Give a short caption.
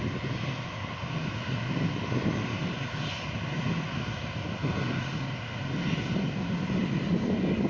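Edelweiss Air airliner's jet engines running while it taxis: a steady whine made of several high tones over an uneven low rumble.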